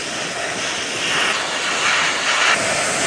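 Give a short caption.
Gravity-feed airbrush spraying paint: a steady hiss of compressed air.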